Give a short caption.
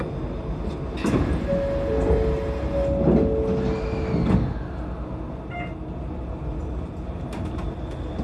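Shonan Monorail suspended (SAFEGE-type) train at a station, its cab humming: three thuds of the sliding doors closing.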